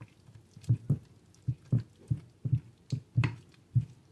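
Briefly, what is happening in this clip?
A spatula patting and pushing a thick, creamy chicken-and-vegetable mixture around a glass baking dish.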